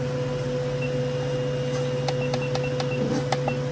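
A steady low electrical hum with a thin constant whine, and a few faint clicks in the middle of the stretch.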